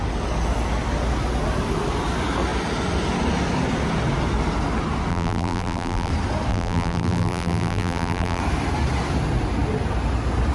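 Road traffic on the bridge roadway close by: cars and vans running past in slow traffic, a steady rumble of engines and tyres, with one engine hum standing out about six and a half seconds in.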